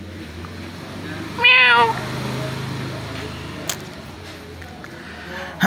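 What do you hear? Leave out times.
Ginger domestic cat meowing.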